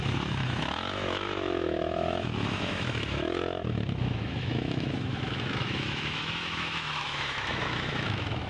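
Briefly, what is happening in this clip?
Several off-road motorcycles ride in a line through mud and standing water, engines revving up and down.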